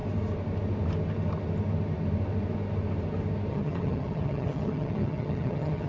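Steady low hum of a running motor, with a few faint light taps as raw fish is handled.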